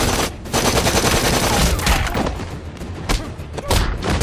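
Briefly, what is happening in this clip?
Rapid gunfire from several police rifles: volleys of shots in quick runs broken by short pauses.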